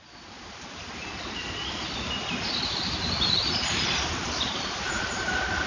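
Windy countryside ambience: a steady low wind rumble with birds chirping in short high calls, fading in from silence over the first couple of seconds. A held high note starts near the end.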